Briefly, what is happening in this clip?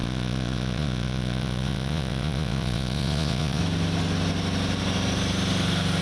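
Military cargo truck's engine running steadily at low revs.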